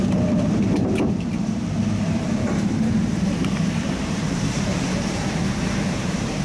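Tatra T3 tram running along the line between stops: a steady low hum of motors and wheels on rails, with a few sharp clicks in the first second or so.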